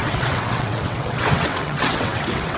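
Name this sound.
waves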